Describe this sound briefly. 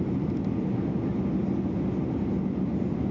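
Steady cabin noise inside an Airbus A319-111 seated beside the wing: the rush of its CFM56-5B5 turbofan engines and the airflow on the descent, with a steady low hum.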